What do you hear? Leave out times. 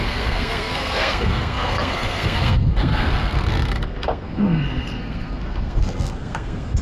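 Steady low rumble of a small outboard-powered boat on open water.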